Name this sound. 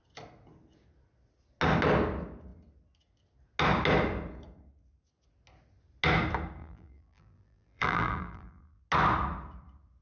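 hammer and chisel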